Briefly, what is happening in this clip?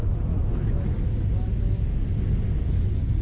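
Wind buffeting the action camera's microphone during a tandem paraglider flight: a loud, low rumbling rush that eases briefly a couple of times.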